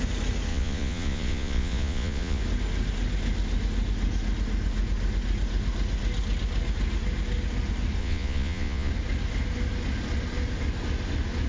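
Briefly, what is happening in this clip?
Passenger coaches of a departing long-distance train rolling past close by, a continuous rumble of wheels on the rails as the train gathers speed.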